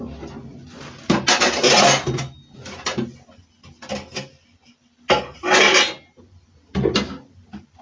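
Stainless-steel bowls and plastic dishes clattering as they are stacked into a wire dish rack, in several bursts. The loudest come about two seconds in and again around six seconds in.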